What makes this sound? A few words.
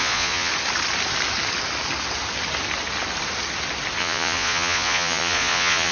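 rushing noise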